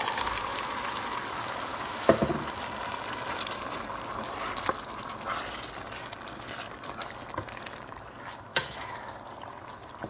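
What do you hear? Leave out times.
Crushed tomatoes going into a hot pot of browned minced beef and onions.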